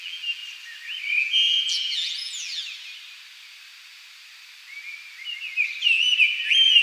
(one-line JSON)
{"title": "Barcelona, España - (...) Dawn at home", "date": "2012-06-10 06:00:00", "description": "Dawn at home.\nRecorder: AETA - MIXY\nMicrophones: Primo EM172\n| Mikel R. Nieto | 2012", "latitude": "41.41", "longitude": "2.16", "altitude": "87", "timezone": "Europe/Madrid"}